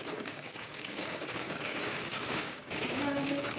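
Paper takeout bag rustling and crinkling as hands rummage inside it and shift paper fry cartons, a dense run of crackles throughout.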